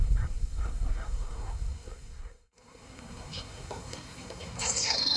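Hunting hounds barking and yelping in the distance over a low rumble. After an abrupt cut about two and a half seconds in, the sound is quieter, and near the end a bird gives a high, falling whistled call.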